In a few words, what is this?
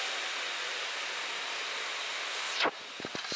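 drone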